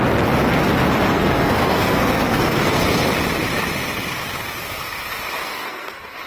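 Skis carving and scraping on hard-packed snow, a loud rushing hiss mixed with wind on the microphone. It fades away over the last few seconds as the skier slows.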